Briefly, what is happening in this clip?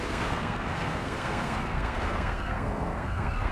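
Wind rushing and buffeting over a GoPro microphone mounted on a Bixler 2 RC foam airplane in flight.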